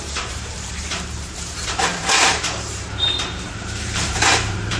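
Handling knocks at a butcher's chopping block: a loud knock about two seconds in and a lighter one about four and a half seconds in, over a steady low hum.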